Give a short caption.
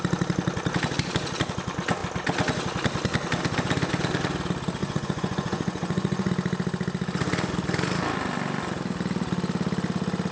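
Freshly rebuilt 5 hp Briggs & Stratton single-cylinder flathead engine running just after starting.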